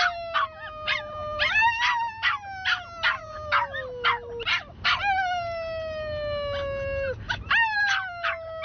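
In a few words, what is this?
dog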